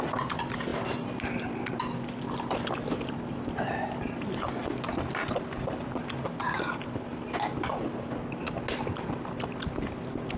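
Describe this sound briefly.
Cutlery clicking and tapping against dishes, with chewing, as someone eats dumpling soup at a table. A faint steady hum sits underneath.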